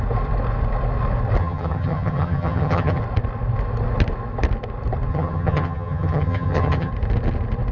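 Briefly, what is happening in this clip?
Heavy wind rush and road rumble on the microphone of a bike-mounted action camera riding in a racing pack, with sharp knocks from bumps in the road throughout.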